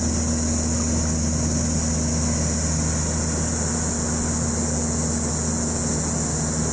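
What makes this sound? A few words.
cricket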